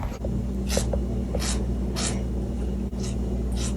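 A cat wearing a plastic cone, licking its bandaged paw or the cone: about five soft, scratchy rasps, roughly one every half second to a second, heard faintly over a steady low hum.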